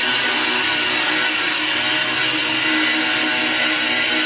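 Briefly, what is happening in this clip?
Angle grinder running steadily, a continuous loud, harsh whine with no let-up.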